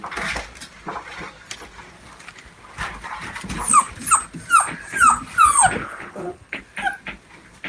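Young puppies squeaking: a quick run of about six short, high squeals, each sliding down in pitch, starting about halfway through, after a stretch of soft rustling and small knocks as they shift about in a wicker basket.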